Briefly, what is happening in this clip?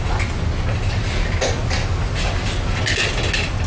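Scattered light clicks and taps at an irregular pace over a steady low hum of room noise.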